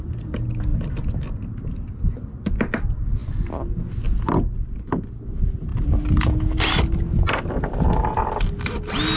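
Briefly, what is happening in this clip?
A handful of sharp knocks and clicks.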